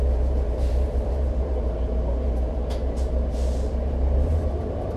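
A New Flyer C40LF city bus's Cummins Westport ISL-G natural-gas engine running with a steady low hum, heard together with steady tones from the bus's machinery. Brief hisses of air come about one second and three seconds in, and the low engine note shifts near the end.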